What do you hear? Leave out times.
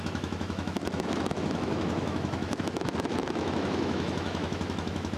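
Fireworks display going off.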